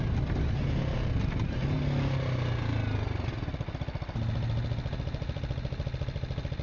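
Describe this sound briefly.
BMW G310R's single-cylinder engine running on the move.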